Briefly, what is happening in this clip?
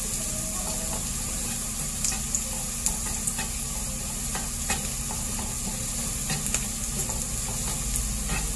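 Chopped garlic sizzling in hot oil in a non-stick frying pan as it fries toward golden brown, with scattered light clicks and scrapes from a spatula stirring it.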